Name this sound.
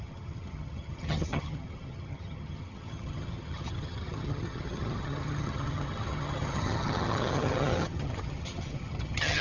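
drill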